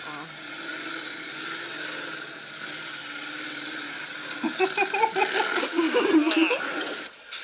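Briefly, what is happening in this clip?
A motorcycle engine running steadily.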